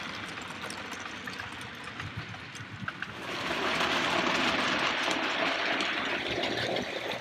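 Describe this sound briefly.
OO gauge model trains running: the whirr of the locomotives' small electric motors with a fine clatter of wheels over the track.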